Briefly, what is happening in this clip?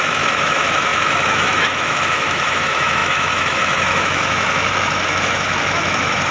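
Diesel engine of a JCB 3DX backhoe loader running steadily at idle, with a thin steady whine above the engine note.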